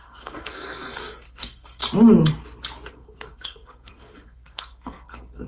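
Close-up mouth sounds of eating a spicy head-on shrimp: a wet sucking noise lasting about a second, then chewing with scattered lip smacks and clicks. A short hummed 'mm' comes about two seconds in.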